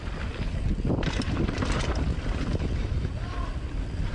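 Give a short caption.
Wind rushing over the helmet microphone of a mountain bike descending a dirt trail, with the tyres rolling on dirt and rocks and the bike rattling and knocking over bumps throughout.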